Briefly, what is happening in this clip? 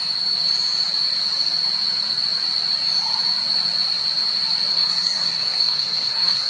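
Steady, high-pitched drone of insects over an outdoor hiss, with a few faint short chirps above it.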